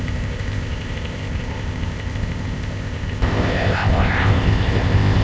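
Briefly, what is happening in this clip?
Compact tractor's engine running steadily at a low idle.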